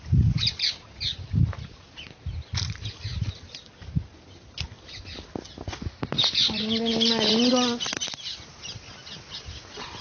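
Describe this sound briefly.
Short high bird chirps in the open, over rustling and thumps from the phone being carried.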